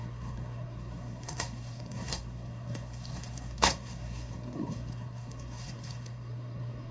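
A few sharp clicks and taps from handling a plastic eyelash tray and its packaging, the loudest about three and a half seconds in, over a steady low hum in the room.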